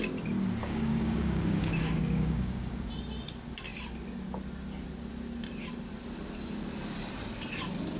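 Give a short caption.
Metal spatula scraping inside a wok and clinking against a ceramic bowl as cooked squid in sauce is scooped out, with scattered sharp knocks.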